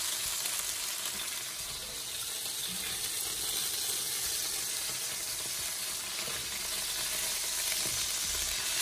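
Chicken pieces sizzling steadily in a hot frying pan.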